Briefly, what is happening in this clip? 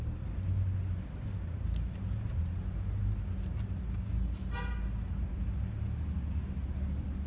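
Low, steady rumble of road traffic.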